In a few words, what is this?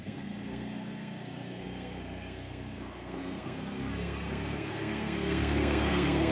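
vehicle engine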